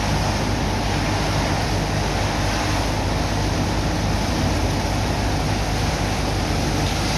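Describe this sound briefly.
Steady drone of a pump engine under a constant rush of water from hoses washing sand into slurry.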